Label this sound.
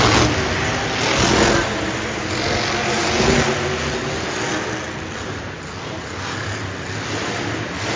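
monster truck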